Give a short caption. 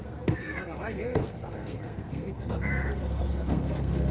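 Heavy steel cleaver chopping through fish on a wooden block.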